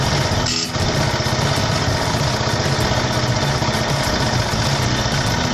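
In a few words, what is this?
tiller engine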